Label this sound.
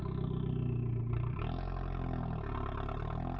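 car exhaust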